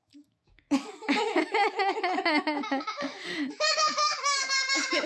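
Hearty laughter, starting about a second in and going on in quick, wavering peals.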